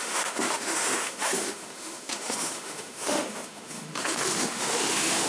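Packaging being handled: scattered rustles, scrapes and light knocks, then a longer scraping rub near the end as a large hard plastic case is pulled up out of its cardboard box.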